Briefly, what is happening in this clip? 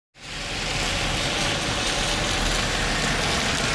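Car running, heard from inside the cabin.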